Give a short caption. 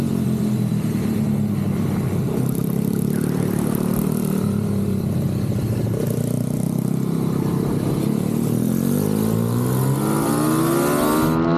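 Small four-stroke pit bike engine revving hard, its pitch rising and falling as it is worked through the gears and corners.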